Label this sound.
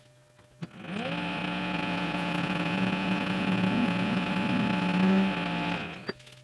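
metal lathe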